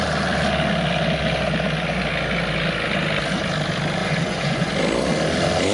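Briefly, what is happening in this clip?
15 hp Evinrude two-cylinder two-stroke outboard, running in a water test tank.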